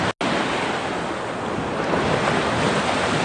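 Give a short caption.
Small ocean waves breaking and washing up a sandy beach in a steady rush of surf.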